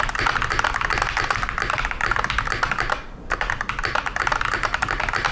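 Fast typing on a Keychron K10 Pro full-size mechanical keyboard with brown switches: a rapid, continuous run of key clicks with a brief pause just past halfway.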